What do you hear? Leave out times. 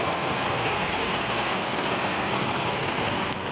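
Loud, steady rush of wind across the microphone of a moving motor scooter, with the scooter's running noise mixed in.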